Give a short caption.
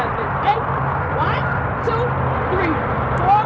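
Birds calling outdoors: many short whistled chirps that sweep up or down in pitch, with a few quick warbling calls, over a steady low hum.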